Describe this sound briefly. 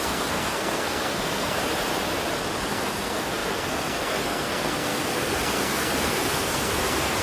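Steady, loud rush of water from a large artificial waterfall pouring into a shallow fountain pool.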